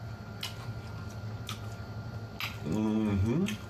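Wet mouth clicks and smacks while chewing fried chicken, three sharp ones, the last the loudest. About three seconds in comes a hummed 'mmm' of enjoyment that rises and falls.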